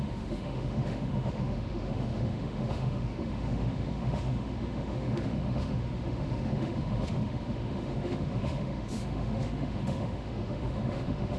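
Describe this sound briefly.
Car driving on a rainy road, heard through a dashcam.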